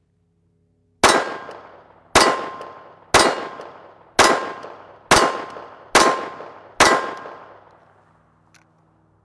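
Seven shots from a Beretta Model 21A Bobcat .22 LR pistol, fired at a steady pace of about one a second, each with a fading echo.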